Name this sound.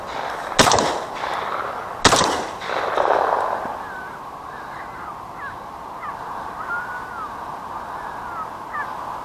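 shotgun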